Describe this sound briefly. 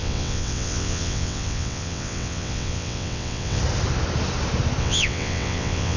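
Kart engine running as the kart laps, heard from onboard with wind buffeting the microphone.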